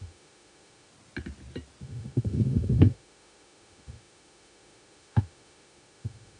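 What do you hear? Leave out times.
Scattered low thumps and knocks.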